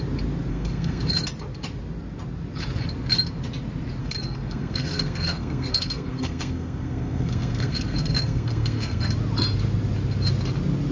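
Small metal clinks and taps of engine parts being handled and fitted, scattered irregularly over a steady low hum.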